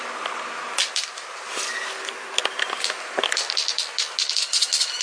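Kitten wrestling a toy mouse on a laminate floor: a few sharp clicks about a second in, then a quick run of clicks and taps from its claws and the toy knocking on the floor over the last two seconds.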